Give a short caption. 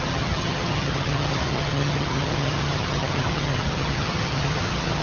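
Steady outdoor city background noise: an even rush with a low rumble and no distinct events.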